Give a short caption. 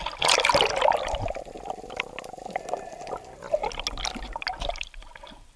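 Seawater splashing as the camera goes under the surface.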